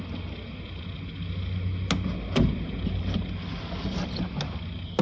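A handful of sharp plastic clicks and knocks as the door's wiring-harness connectors are handled and unplugged, the loudest about halfway through, over a steady low hum.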